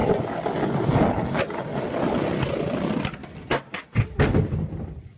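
Skateboard wheels rolling loudly over rough asphalt for about three seconds, with a clack about one and a half seconds in. Then come several sharp clacks and slams a little under a second apart as the board and skater hit the pavement in a bail.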